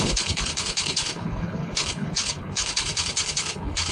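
Computer keyboard keys tapped in quick runs of sharp clicks, several a second, with a pause in the middle, over a faint low steady hum.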